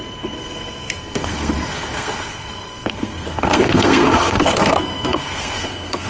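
Handling noises in the engine bay with the engine off: a sharp click about a second in, then about a second of clattering and rustling in the middle, followed by a couple more single clicks.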